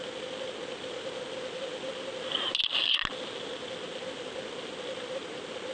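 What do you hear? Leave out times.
Underwater recording from a camera on a rockfish rig.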